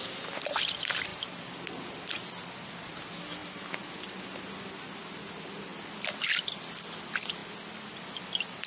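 Water dripping and splashing into a stone trough as wild mushrooms are dipped and rinsed by hand, in a few separate spells of short splashes and drips.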